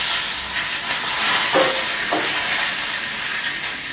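Fresh curry leaves sizzling in hot oil with mustard seeds, cumin and chopped garlic in a pan: the tempering for a spinach dish, a steady loud hiss that eases a little near the end.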